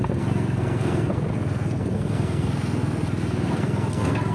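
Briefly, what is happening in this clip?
Motorcycle engine running steadily at an even speed, heard from on board while riding.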